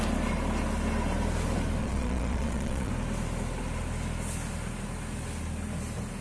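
JCB 3DX backhoe loader's diesel engine running steadily as the machine drives off, fading gradually as it moves away.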